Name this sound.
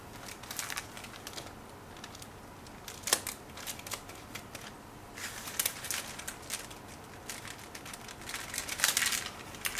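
wrapping paper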